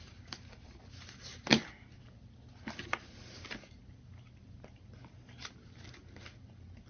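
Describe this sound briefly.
Eating sounds: steak being chewed, with scattered sharp clicks and taps of a fork against a paper plate.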